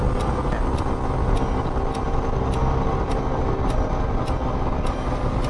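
A TVS Apache RTR 160 4V's single-cylinder engine runs steadily at a cruise of about 100 km/h, under heavy, even wind rumble on the action camera's microphone.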